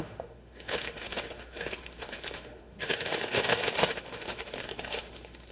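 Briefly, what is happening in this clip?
Inner bag of a boxed cake mix being pulled from its cardboard box and handled, crinkling and rustling in two bursts with a few small clicks.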